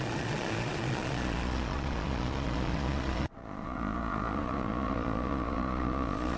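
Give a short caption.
Diesel engines of road-paving machines, an asphalt paver among them, running in a steady drone.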